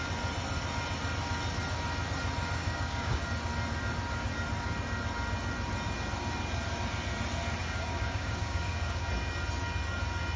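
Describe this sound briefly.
Amtrak Amfleet passenger cars rolling slowly past as the train pulls out of the station, with a steady low rumble and hum.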